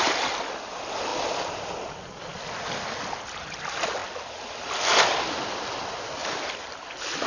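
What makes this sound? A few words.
waves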